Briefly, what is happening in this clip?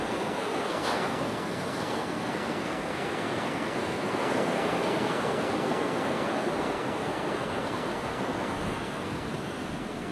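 Ocean surf on a sandy beach: small waves breaking and washing up the sand.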